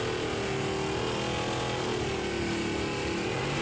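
1973 Chevrolet pickup's 383 small-block V8 held at high revs during a burnout, with its rear tires spinning on the wet strip. The engine note sags slightly in pitch partway through and climbs again near the end.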